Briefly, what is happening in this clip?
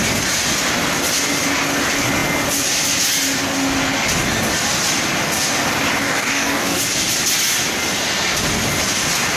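Stamping press line running.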